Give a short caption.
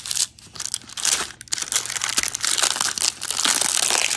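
Clear plastic wrap crinkling and tearing as it is pulled off a foam tool tray by hand: a dense, uneven run of sharp crackles.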